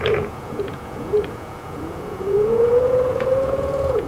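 Stepper motors of a 3D-printed robot arm whining as a joint lifts a 0.5 kg payload: a faint tone that rises slowly in pitch for about two seconds, then drops away and stops, with a few small ticks.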